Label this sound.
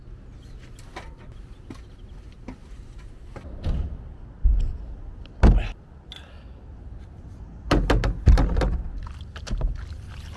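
brush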